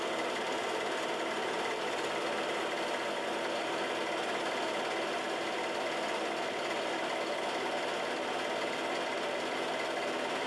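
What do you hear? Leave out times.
Home-movie film projector running steadily: an even, unbroken mechanical whir of its motor and film transport.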